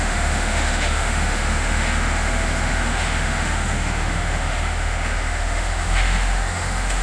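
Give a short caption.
New Holland T7040 tractor's diesel engine running steadily at close range.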